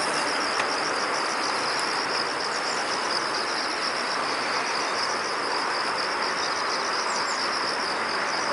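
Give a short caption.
A chorus of insects, crickets by the sound of it, trilling continuously as one high, rapidly pulsing note over a steady background hiss.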